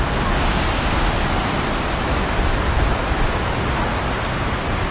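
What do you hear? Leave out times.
Steady rushing of a fast-flowing, muddy stream, with a low rumble underneath.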